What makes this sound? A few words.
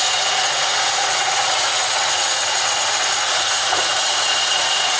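band saw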